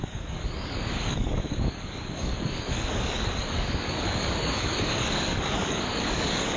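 Big-water whitewater rapid rushing and splashing around a kayak, heard up close from the boat at high river flow, with wind buffeting the microphone.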